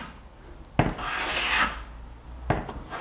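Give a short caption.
Hand plane cutting a chamfer along the edge of a wooden board.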